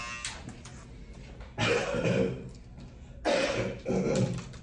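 An electric hair trimmer's buzz cuts off with a click about half a second in. Then come two loud coughing fits, about a second and a half apart, the second one louder.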